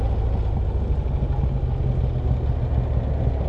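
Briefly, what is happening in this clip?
Harley-Davidson Street Glide's V-twin engine running while riding, with road noise.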